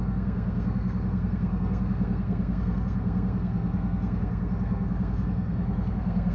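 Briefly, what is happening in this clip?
Harley-Davidson Road King Special's Milwaukee-Eight 114 V-twin idling steadily.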